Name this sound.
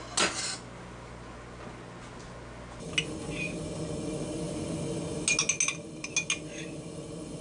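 kitchen knife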